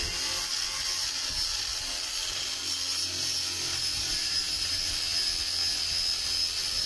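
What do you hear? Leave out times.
Angle grinder running steadily against a fiberglass panel, an even high-pitched grinding hiss.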